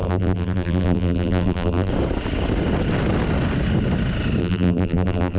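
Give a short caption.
Honda CRF250 Rally's single-cylinder engine running steadily under way over loose gravel, with heavy wind noise on the microphone.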